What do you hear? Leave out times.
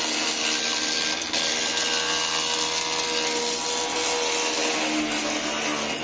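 Thickness planer running under load as a wooden board is fed through its cutterhead: a loud, steady machine whine over the hiss of the knives cutting the wood.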